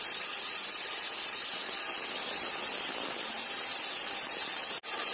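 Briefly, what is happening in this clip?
Metal lathe turning a large metal pump disc while the cutting tool faces it: a steady machine drone with held tones and a hiss of cutting.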